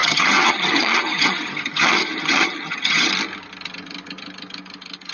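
Motorcycle engine starting and revved in a string of quick throttle blips, its pitch swinging up and down, then dropping to a steadier, quieter run before cutting off abruptly.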